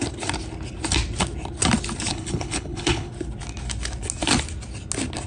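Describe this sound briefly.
Homemade cardboard slider-crank model being turned and handled: irregular clicks, rattles and crinkling from the cardboard, plastic tape and wire crank.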